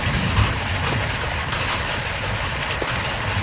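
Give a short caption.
Steady rain falling on foliage, an even hiss.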